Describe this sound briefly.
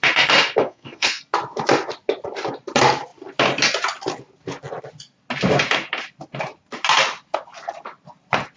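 Plastic shrink wrap being torn and crumpled off a trading card box.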